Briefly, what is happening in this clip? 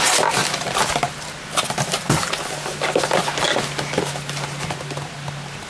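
Unboxing by hand: paper rustling, a cardboard box being handled and a plastic bag crinkling, with scattered light knocks in irregular clusters.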